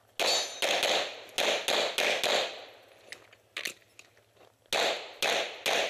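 Semi-automatic pistol firing rapid strings of shots in a practical-shooting stage: about seven fast shots, a lull of about two seconds with one quieter shot, then about five more fast shots near the end.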